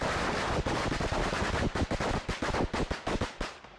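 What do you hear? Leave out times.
A ground-laid string of about 25,000 firecrackers going off in rapid, continuous bangs.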